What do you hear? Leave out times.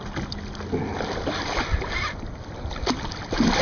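Water lapping and splashing around a kayak hull, with some wind on the microphone.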